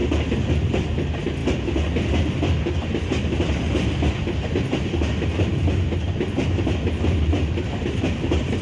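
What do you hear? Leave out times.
Empty iron-ore gondola wagons of a freight train rolling past close by: a loud, steady rumble with wheel clatter on the rails.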